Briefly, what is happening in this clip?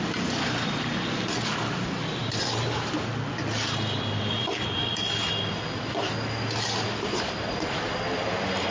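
Chicken sizzling as it fries in an aluminium kadai, a steady hiss.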